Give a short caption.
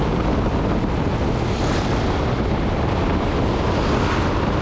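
Wind rushing over the microphone of a motorcycle cruising steadily at about 60 km/h, with the engine's drone underneath. A few brief hisses come and go.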